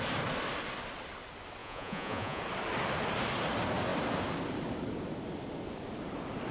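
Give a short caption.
Ocean surf: waves breaking and washing in.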